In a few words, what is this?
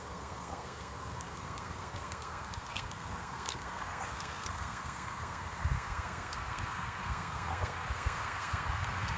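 ambience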